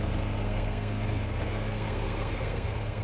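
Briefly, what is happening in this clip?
Motorcycle engine running steadily under way, with rushing wind and road noise.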